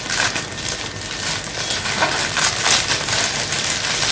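Plastic courier mailer bag crinkling and rustling as it is pulled and torn open by hand, with a few sharper crackles.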